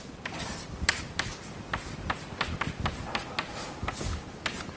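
Chalk writing on a chalkboard: a quick, irregular run of faint taps and short scratches as an equation is written.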